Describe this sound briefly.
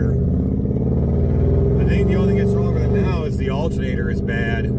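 A steady low drone of a Jeep's engine and road noise heard from inside the cabin while driving, under a man's talking.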